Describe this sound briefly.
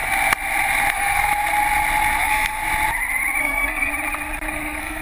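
Radio-controlled car's motor and drivetrain whining as it drives, with a thin whine that slowly rises in pitch as it gathers speed. Its tyres hiss on wet pavement, and there are a few sharp clicks.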